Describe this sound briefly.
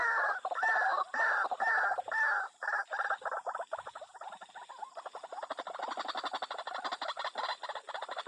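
White-breasted waterhen calling.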